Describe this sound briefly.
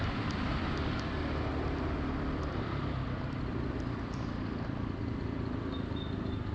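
A vehicle engine running steadily under even road and wind noise while driving through city traffic.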